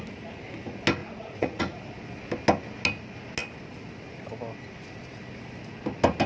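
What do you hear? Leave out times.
Hand hammer striking a steel punch held against a small rusty part clamped in a vise: a dozen or so sharp metallic taps at uneven intervals.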